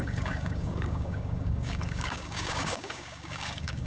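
A hooked catfish splashing at the water's surface beside a boat, with several short, sharp splashes over a steady low hum.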